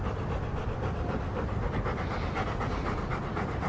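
A dog panting steadily in quick, even breaths.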